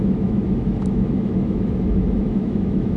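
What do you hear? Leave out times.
Airbus A320neo cabin noise from its CFM LEAP-1A engines: a steady, even hum with no change in pitch or level.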